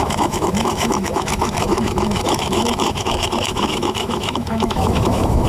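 Metal hand tools scraping and scratching at old, crumbling mortar and brick in quick strokes. Near the end a wire brush scrubs the brick surface, louder and deeper.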